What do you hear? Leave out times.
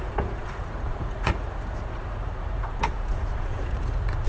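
Scattered light knocks over a faint low rumble.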